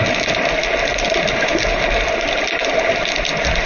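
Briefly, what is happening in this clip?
Underwater ambience picked up by a camera in its housing: a steady hiss and hum with irregular sharp clicks and crackles.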